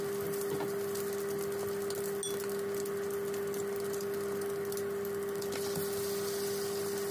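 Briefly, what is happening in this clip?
Egg-and-cream-soaked bread slices frying in butter in a nonstick pan: a steady sizzle with small crackles over a steady low hum.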